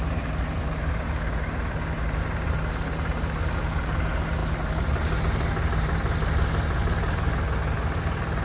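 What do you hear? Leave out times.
CLAAS Crop Tiger 40 combine harvester running steadily while its unloading auger empties maize grain into a tractor trolley: a constant low engine hum of unchanging pitch, with a rushing hiss from the working machinery.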